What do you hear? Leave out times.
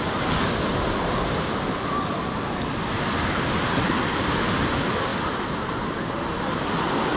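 Sea surf washing onto a sandy beach.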